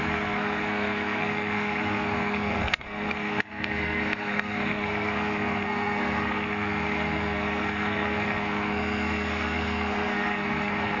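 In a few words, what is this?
gyrocopter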